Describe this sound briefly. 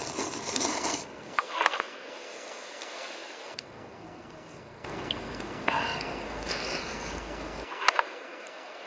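A person slurping noodles and sipping broth in several irregular bursts, with a couple of short sharp slurps, over a steady outdoor hiss.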